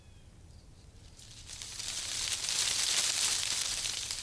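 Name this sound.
rustle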